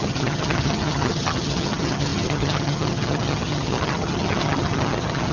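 Tram running along the track: a steady low rumble with small clicks and rattles through it.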